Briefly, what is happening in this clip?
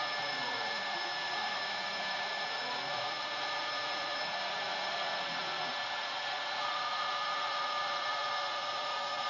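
Router motor running steadily on a homemade drawer-slide CNC machine as it carves lettering into a wooden sign, with the stepper motors' tones stepping between pitches and gliding up and down as the axes move.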